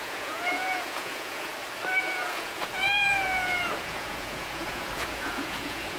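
Domestic tabby-and-white cat meowing three times about a second apart, the third meow the longest and dropping in pitch at its end.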